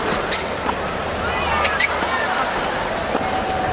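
Tennis ball struck by racket strings on a serve and in the rally that follows: several sharp, separate hits about a second apart, over a steady stadium crowd murmur.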